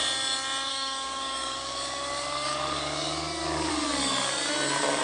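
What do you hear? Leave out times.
Miniature Aircraft Fury 55 radio-controlled helicopter in flight, its OS 50 two-stroke glow (nitro) engine with Hatori muffler running with the rotor. The engine note rises and falls in pitch as it manoeuvres.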